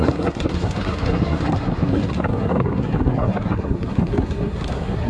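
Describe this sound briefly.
Wind rushing over the camera microphone with mountain-bike tyres rolling on a dirt trail during a fast descent.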